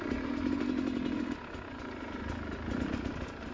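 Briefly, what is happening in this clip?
Dirt bike engine running while being ridden, its engine speed rising and falling.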